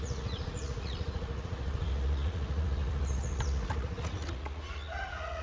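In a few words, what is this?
bird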